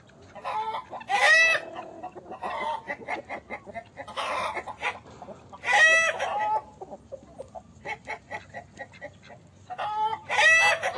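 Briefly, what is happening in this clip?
Chickens clucking.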